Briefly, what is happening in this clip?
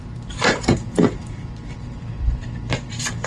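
Tarot cards being handled: a scatter of short, irregular clicks and snaps as cards are shuffled and drawn from the deck.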